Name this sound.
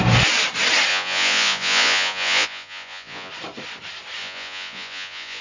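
sandpaper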